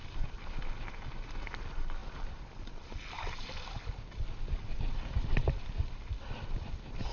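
Giant Stance full-suspension mountain bike rolling over a rough dirt trail: a steady low rumble of tyres and wind on the microphone, with rattling clicks from the bike and one sharp knock about three quarters of the way through.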